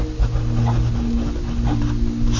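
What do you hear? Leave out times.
Medium nib of a Pilot Tank fountain pen writing on paper on a clipboard: faint, short strokes of the nib on the page.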